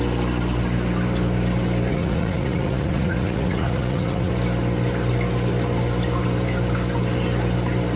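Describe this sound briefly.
Water bubbling and trickling from an air-driven sponge filter in an aquarium, over a steady low hum made of several fixed tones.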